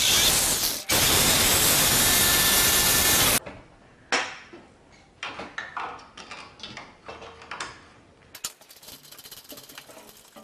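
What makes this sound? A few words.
jigsaw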